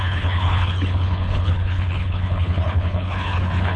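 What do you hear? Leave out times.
Radio-controlled rock crawler's electric motor and gears running steadily as it climbs over rock, with scattered clicks from the tyres and chassis on the stones.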